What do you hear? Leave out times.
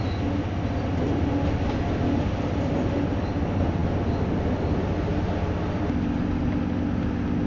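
Steady rumble of a JNR 12-series passenger train heard from aboard.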